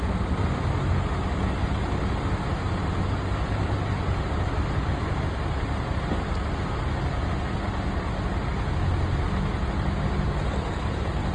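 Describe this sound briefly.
Diesel engine of a Cat high-reach demolition excavator running steadily with a low hum.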